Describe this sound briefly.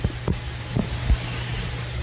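A small white curly-coated dog snoring in its sleep.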